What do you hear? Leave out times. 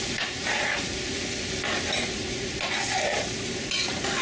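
Water poured into a hot pot of browning gar fish meatballs and gravy.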